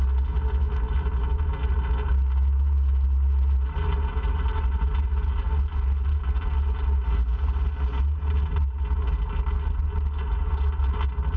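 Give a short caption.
ATV engine running steadily while riding, its note shifting a little up and down with the throttle, over a heavy low rumble.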